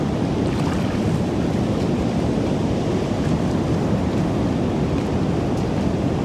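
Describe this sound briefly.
Steady rush of ocean surf, with wind buffeting the microphone.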